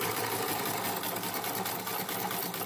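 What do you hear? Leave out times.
1950 Vickers sewing machine running steadily at speed, driving its bobbin winder to fill a bobbin with thread.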